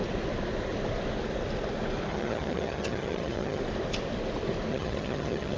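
Steady rush of running water in a small stream. Two short, sharp clicks come about a second apart midway through.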